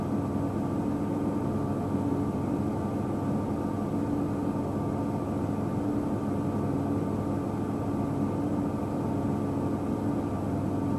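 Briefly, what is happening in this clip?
Steady mechanical hum with several held tones under an even hiss, unchanging in level throughout.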